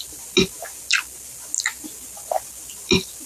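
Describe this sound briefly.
Close-miked chewing of soft braised pork leg (pata tim) and rice.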